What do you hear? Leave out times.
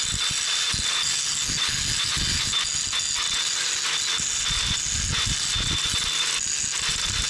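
DeWalt angle grinder running at full speed with a steady high whine, its disc grinding a flat iron bracket bar.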